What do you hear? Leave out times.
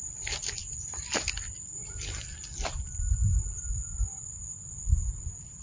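Steady high-pitched insect chorus, with intermittent footsteps and rustling through grass and weeds.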